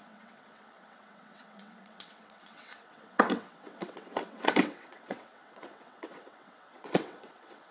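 Handling noises from a boxed collectible figure's cardboard packaging being opened: a few sharp taps and scrapes, clustered around three and a half to five seconds in, with one more about seven seconds in.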